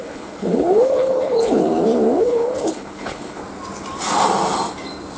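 Domestic cat giving a long, wavering yowl of about two seconds that dips lower in pitch partway through, a defensive warning at a dog close in front of it. A shorter, noisier sound follows about a second later.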